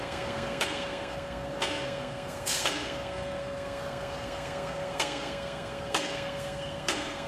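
Construction-site noise: sharp knocks about once a second, four, a pause of a couple of seconds, then four more, over a steady mid-pitched machine hum and a low rumble.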